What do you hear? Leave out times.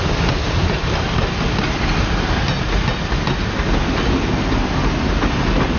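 Triple-headed steam train of locomotives 2705, 3016 and 3526 with Pullman carriages passing close by, a steady heavy rumble of engines and wheels on the track. Wheels click over rail joints.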